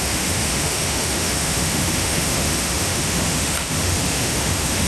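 Steady rushing of a shallow, rocky river, with one sharp click about three and a half seconds in.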